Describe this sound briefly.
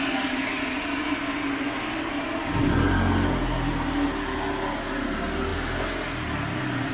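Honda Click 125 scooter's engine running on a chassis dyno. It runs steadily.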